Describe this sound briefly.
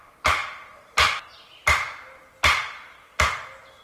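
Steady hammering on wood.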